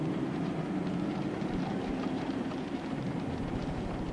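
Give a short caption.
Car driving at highway speed, heard from inside the cabin: steady tyre and engine noise that builds slightly.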